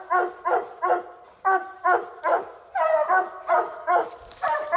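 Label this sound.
dog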